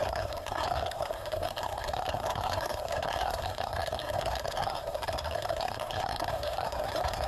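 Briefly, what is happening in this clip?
Mountain bike rolling fast downhill on a dirt and gravel track: tyres crunching over the surface, the bike rattling and knocking over bumps, with a steady mid-pitched buzz and wind on the microphone.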